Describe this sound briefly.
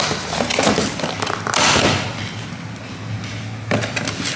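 Crinkling and rustling with scattered light taps and clicks.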